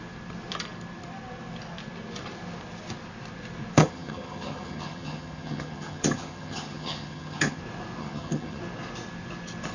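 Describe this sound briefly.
A small metal blade scraping and clicking against a smartphone's metal midframe as old display adhesive is scraped off.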